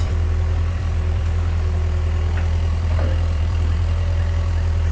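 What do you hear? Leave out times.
Caterpillar 305.5E2 mini excavator's diesel engine running steadily under work.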